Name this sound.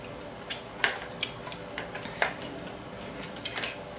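plastic parts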